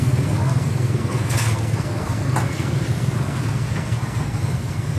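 Street noise: a steady low rumble of motor traffic with faint voices of people around. A short hiss about a second in and a click about a second later.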